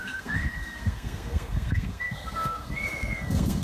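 Birds calling outdoors: several short, clear whistled notes that step between a few pitches, over a gusty low rumble of wind on the phone's microphone.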